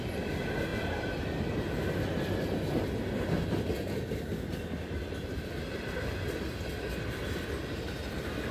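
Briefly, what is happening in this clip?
Freight cars, tank cars and covered hoppers, rolling steadily through a grade crossing: a continuous rumble with wheels clicking over the rail joints. Above it, the crossing's mechanical bell rings without a break.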